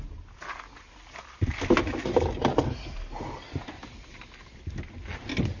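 People getting into a car's front seats: a thud about one and a half seconds in, then a low steady rumble under muffled voices.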